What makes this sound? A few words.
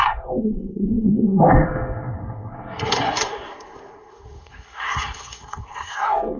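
shotgun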